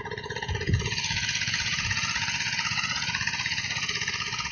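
Small engine of a water-well drilling rig running steadily with a fast, even pulse. It comes up louder about a second in.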